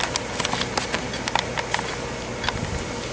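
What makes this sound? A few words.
handling noise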